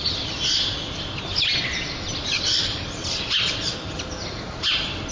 Plaza del Azulejo, Humanes de Madrid, Madrid, España - Festín sonoro de aves
Amaneciendo en Humanes de Madrid, se oyen diferentes especies de gorriones; común, moruno, molinero...también tórtola turca y estornino negro. A lo lejos se oye el rodaje del tractor de una obra y de mas lejos aun el paso de un avión, también en un primer plano aparece el ronroneo de mi gato mirando a todos los pajarillos revolotear cerca, se escucha también el aleteo de un pájaro pasando cerca con el movimiento de las alas, se pueden escuchar sus plumas en movimiento como un rasguido, todo un festín sonoro. Captura de sonido con grabadora ZOOM h1n
Comunidad de Madrid, España, 14 March 2020, 07:20